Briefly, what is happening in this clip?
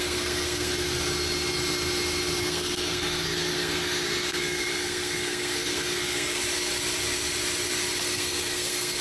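Vacuum cleaner running with a steady motor whine as its hose cleans the car's floor carpet.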